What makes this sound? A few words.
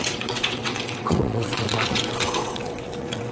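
ice stirring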